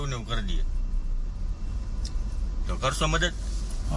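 Steady low rumble of a car on the road, heard inside the cabin, with men's voices briefly at the start and about three seconds in.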